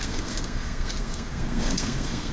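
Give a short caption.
Frosted glass beads clicking and clinking against each other as they are picked over and handled by hand, an irregular scatter of small sharp clicks.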